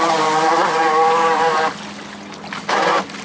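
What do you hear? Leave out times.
Electric RC speedboat's LiPo-powered motor whining at full throttle over a hiss of spray, its pitch wavering as the boat turns.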